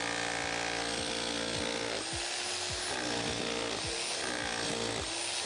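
1050-watt INGCO RH10508 rotary hammer running in hammer-only mode, a pointed chisel chipping and breaking up concrete. It runs continuously, easing briefly a few times as the pressure on the bit changes.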